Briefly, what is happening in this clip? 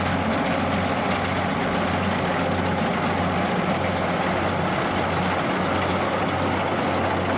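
Rice combine harvester's diesel engine and threshing machinery running steadily under load while cutting rice, a loud, dense mechanical din.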